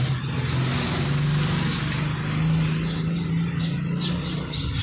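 A motor vehicle engine running with a steady low drone, and a few faint bird chirps near the end.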